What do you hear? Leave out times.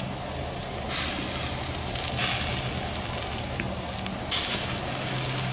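Steaks sizzling as they cook, a steady frying hiss with a few sudden louder spurts of sizzle.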